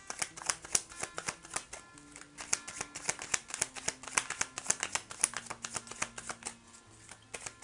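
A deck of tarot cards being shuffled by hand: a rapid, irregular run of light card snaps and slides that thins out briefly about one and a half seconds in and again near the end.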